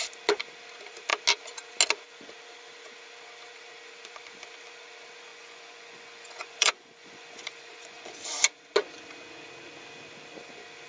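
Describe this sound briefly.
A CNC router spindle drilling into an aluminium sheet with a steady high whine and small repeated ticks.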